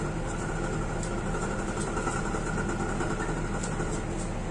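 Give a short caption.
Steady hum of a small motor or fan running.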